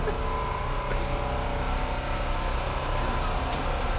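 Passenger train cars rolling slowly past at close range: a steady low rumble of wheels on rail with a thin, steady high squeal above it, as the train pulls into the station.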